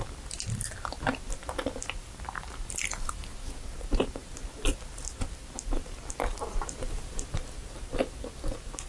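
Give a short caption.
A person chewing and eating dark chocolate cake, with many short, irregular mouth clicks and smacks.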